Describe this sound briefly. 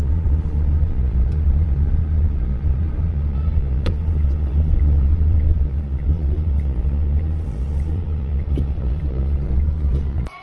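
Steady low rumble of a moving car heard from inside the cabin: engine and tyre noise on the road.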